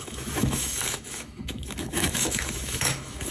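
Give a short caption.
A sealed cardboard shipping box being cut and torn open by hand along its taped seam: irregular scrapes, rips and taps of tape and cardboard.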